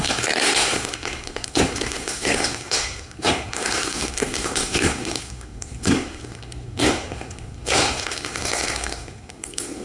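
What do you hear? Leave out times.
Hands squishing and kneading a large mound of glossy slime, making sticky, wet clicks and pops.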